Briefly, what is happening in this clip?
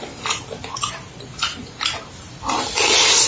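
Close-up eating sounds of fried egg noodles: chewing and slurping, with a spoon and fork clicking against the bowl at irregular moments.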